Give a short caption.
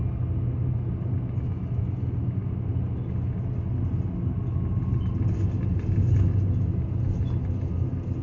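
Bus running, heard from inside the passenger cabin: a steady low rumble of engine and road noise.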